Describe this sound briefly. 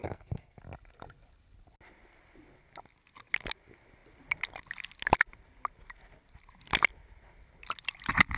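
Water sloshing and gurgling, heard muffled through a GoPro's submerged waterproof housing.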